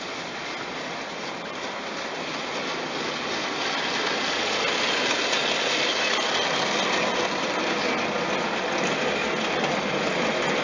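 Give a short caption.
Märklin gauge 1 HR Pacific model locomotive and its two cars running on metal track, a steady rolling clatter of wheels on the rails.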